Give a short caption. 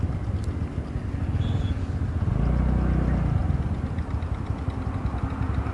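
TVS Ntorq 125 scooter's single-cylinder engine running at low revs as the scooter rolls slowly up to a stop.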